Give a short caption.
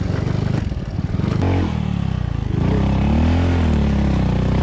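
Honda Grom's single-cylinder four-stroke engine through an Arrow X-Kone exhaust, revving up and down again and again under throttle while the bike is ridden off-road over dirt trails.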